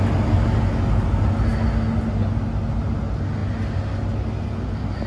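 Diesel High Speed Train with a Class 43 power car running past along the platform. The steady engine and wheel noise fades gradually as the power car moves away.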